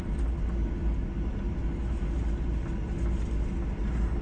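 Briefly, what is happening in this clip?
Steady low rumble of cabin noise inside a jet airliner taxiing on the ground, the engines at idle and the wheels rolling over the concrete, with a steady hum underneath.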